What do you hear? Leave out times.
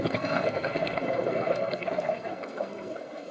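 A scuba diver breathing through a regulator underwater: a high hiss on each inhale and a rush of exhaled bubbles.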